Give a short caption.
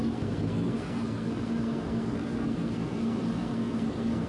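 A steady low machine hum with a faint hiss behind it, as from a running fan or other motor-driven appliance in the room.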